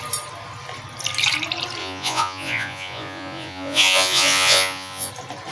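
Water being poured: a mug emptied into an aluminium pot and refilled from a plastic jug, in three short splashing pours about two seconds apart.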